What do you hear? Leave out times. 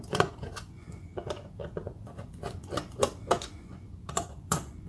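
Irregular small clicks and taps of a small screwdriver and fingers working on an Analog Discovery's case while its corner screws are undone to open it.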